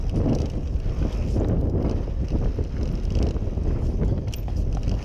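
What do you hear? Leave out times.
Wind buffeting the microphone of a rider-mounted camera as a mountain bike rolls fast down a dirt trail, with tyre noise on the dirt and scattered knocks and rattles from the bike over bumps.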